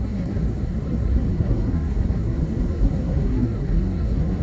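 Steady engine and airflow noise heard inside the cabin of an Airbus A320 airliner descending on final approach, heavy and low, with a faint steady high whine above it.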